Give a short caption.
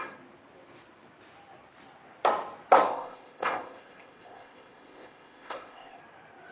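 Metal spatula clanking and scraping against a wok while stir-frying: about nine irregular strikes, some ringing briefly.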